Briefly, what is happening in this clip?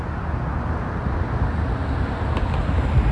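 Steady road traffic noise from cars passing through a busy street intersection, a continuous wash of engine and tyre sound with a low rumble.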